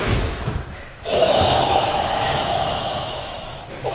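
A karate class breathing forcefully in unison as a drill: a loud, noisy in-breath, then a long out-breath of about two and a half seconds, pushed through the throat, that fades away near the end.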